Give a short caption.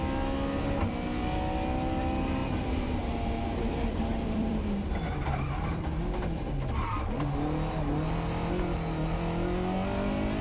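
Opel Kadett 2.0 Rallye's four-cylinder engine at full effort, heard from inside the cockpit with road and gravel noise.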